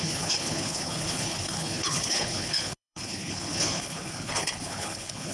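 Flour tortilla puffing up in a dry nonstick frying pan on the stove: a steady kitchen hum with faint sizzling and a few light ticks. The sound cuts out for a moment about two and a half seconds in.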